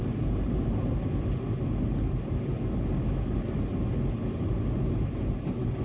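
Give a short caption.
Steady road noise inside a car cabin at expressway speed, a continuous low rumble with a faint steady whine above it.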